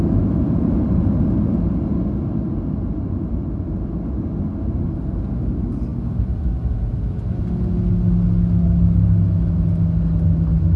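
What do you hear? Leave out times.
Cabin noise of a Boeing 737-700 with CFM56 engines rolling on the ground after landing.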